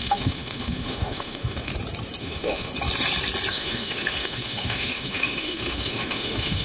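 Hot cooking oil sizzling in a frying pan as fried tilapia are lifted out of it with a spatula. The sizzle grows louder about three seconds in.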